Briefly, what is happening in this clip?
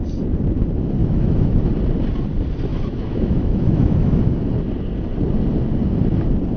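Air rushing over an action camera's microphone during a tandem paraglider flight.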